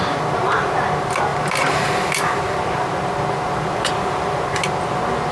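A few small sharp clicks and taps from hands handling cables and connectors inside an opened PlayStation 5, with a brief rustle at the start. The clicks come irregularly, the loudest about two seconds in.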